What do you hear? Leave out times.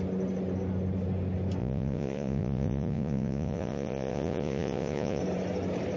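Saab 340's General Electric CT7 turboprop engines and propellers running steadily, heard from inside the cabin as a loud, even low drone.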